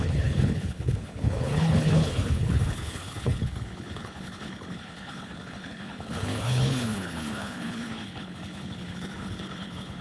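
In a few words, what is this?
saw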